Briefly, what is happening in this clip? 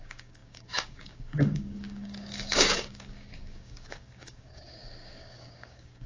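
Foil trading card pack being handled with small crinkles and clicks.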